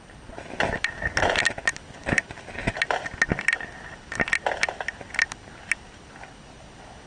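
Irregular sharp clicks and knocks with scratchy noise between them, picked up underwater by a GoPro in its waterproof housing. They stop about six seconds in.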